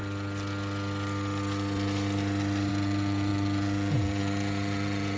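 The lathe's old single-phase AC motor running on the bench with a steady electrical hum. It runs normally once its sticking thermal-cutout reset button has been pressed, so it is not burnt out after all. A brief falling squeak comes about three and a half seconds in.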